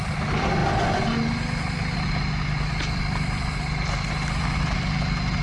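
Truck engine running steadily at low speed, a low drone.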